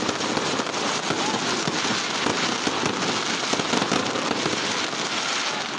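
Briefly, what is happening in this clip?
Fireworks display going off overhead: a dense, continuous crackle of many quick pops and bursts that keeps up without a break.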